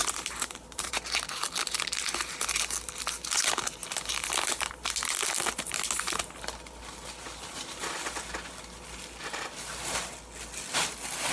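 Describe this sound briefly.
Foil wrapper of an Upper Deck hockey card pack crinkling and tearing as it is opened by hand.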